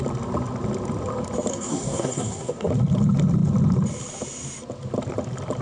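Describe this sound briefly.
Scuba diver breathing through a regulator underwater: about four breaths, each a hiss of inhalation and a low rumble of exhaled bubbles. A few sharp clicks fall in between.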